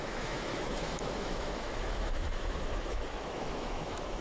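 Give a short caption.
Small surf breaking and washing up a sandy beach in a steady rush, with wind buffeting the microphone. A few small, sharp clicks sound over it.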